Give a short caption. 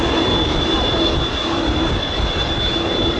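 Boeing 787-9 jet engines at taxi power: a steady high whine over a low rumble as the airliner taxis.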